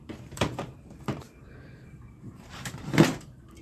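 Plastic toy guns handled in a pile: a few light clicks and knocks of hard plastic, the loudest about three seconds in.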